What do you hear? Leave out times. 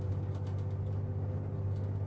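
Nissan Diesel KL-JP252NAN city bus heard from inside while under way: a steady diesel drone.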